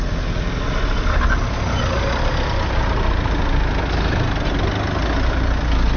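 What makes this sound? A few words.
car engine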